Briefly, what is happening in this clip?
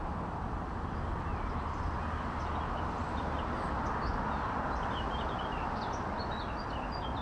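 Steady outdoor rumble and hiss with scattered short bird chirps over it.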